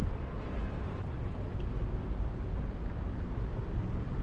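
Steady low rumble of outdoor background noise, with a brief thump right at the start.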